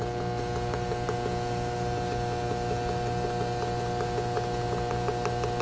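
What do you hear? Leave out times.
Steady electrical mains hum, several even tones held level, with faint scattered ticks over it.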